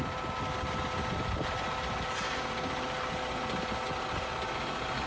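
Diesel engine of a cement mixer truck idling steadily, a low rumble with a faint steady whine over it.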